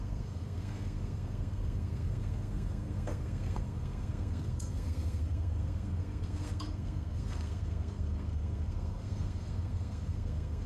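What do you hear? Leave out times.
Steady low hum of room tone, with a few faint clicks and clinks now and then.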